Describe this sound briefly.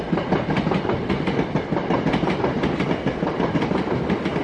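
Hankyu 8000 series electric train pulling away from the platform.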